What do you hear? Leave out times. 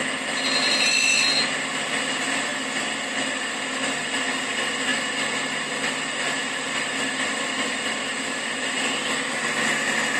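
Russian clone of a Cincinnati No. 2 tool and cutter grinder running steadily with its dish wheel spinning.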